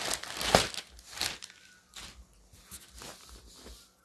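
Packaging crinkling and rustling as new baby clothes are handled and unwrapped. It is loudest in the first second and a half, then fainter, scattered rustles follow.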